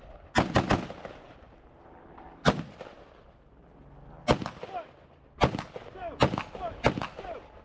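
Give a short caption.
Rifle gunshots fired one at a time at an uneven pace, about a dozen in all, some in quick pairs, as the shooter moves through a course of targets.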